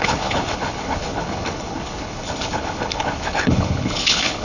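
A dog panting, winded from a long game of fetch, with two sharp knocks of small seasoning bottles being set down on a wooden board, one under half a second in and one about three and a half seconds in.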